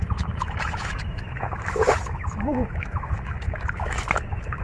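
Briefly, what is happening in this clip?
Hands splashing and squelching in shallow muddy water while groping for catfish, in many short irregular splashes over a steady low rumble.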